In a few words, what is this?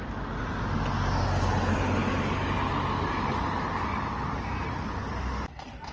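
horse hooves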